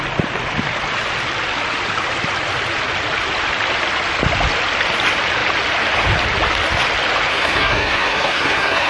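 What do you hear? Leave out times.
Shallow creek running over rocks: a steady rush of water that slowly grows louder, with a few low thumps now and then.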